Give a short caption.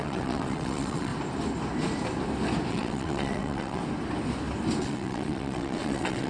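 Container freight train's wagons, many of them empty flat wagons, rolling past over a level crossing: a steady rumble with the wheels clacking over the rails.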